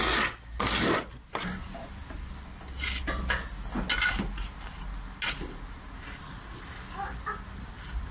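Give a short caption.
A mason's trowel spreading and smoothing wet latex-modified cement mortar over a patch of floor, in scattered scraping strokes.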